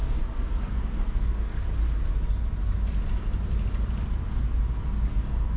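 Steady low drone and rumble of a container ship's machinery heard on the bridge, with a few steady low hum tones over a deep, slightly fluctuating rumble.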